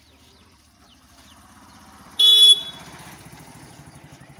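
An auto-rickshaw's small engine puttering as it approaches and passes, with one short, loud horn honk about halfway through.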